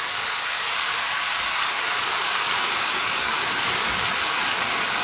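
Boiled noodles frying in hot oil with dark soy sauce in a pan: a steady, even sizzle.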